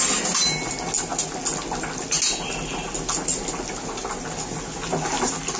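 Steel spoon clinking against an aluminium pot while stirring thick khichuri: a few sharp clinks, the loudest about half a second in and another about two seconds in, then softer scrapes and taps.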